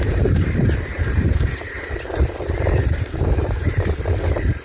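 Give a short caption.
Bicycle being ridden: an uneven low rumble that rises and falls, with scattered light clicks and rattles from the bike.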